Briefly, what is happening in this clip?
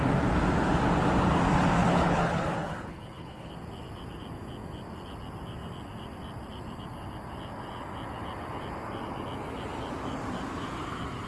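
Boeing 737-800's CFM56 jet engines at climb power passing overhead after takeoff: a loud jet roar with whining tones that fall in pitch as the airliner goes by and draws away.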